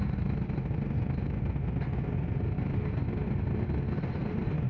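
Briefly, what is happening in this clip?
Steady engine and road noise heard from inside a moving vehicle: an even, low hum with no breaks.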